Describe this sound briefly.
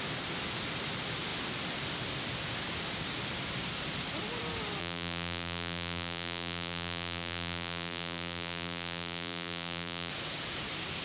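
Hail falling heavily: a loud, steady noise of countless hailstones striking the pavement and roofs.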